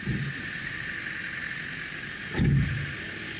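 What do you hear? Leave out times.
Subaru Forester's flat-four boxer engine idling steadily while the car stands still.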